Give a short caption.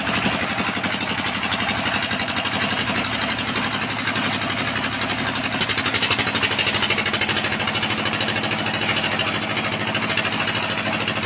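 Hand-cranked Petter single-cylinder diesel engine catching and picking up speed, its separate firing beats coming faster until it runs steadily.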